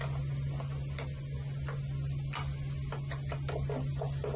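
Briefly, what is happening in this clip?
Hand screwdriver driving the front-cover screws into a circuit breaker.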